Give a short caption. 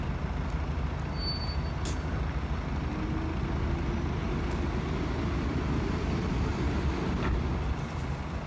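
Steady low rumble of road vehicles idling and passing.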